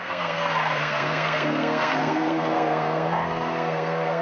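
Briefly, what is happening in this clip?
Volkswagen Golf Mk1 revving hard through a bend on a hillclimb, with tyres squealing.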